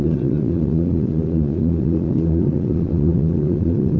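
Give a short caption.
Airbus A320 cabin noise in flight, heard from a window seat over the wing: a steady, even low rumble of engines and airflow.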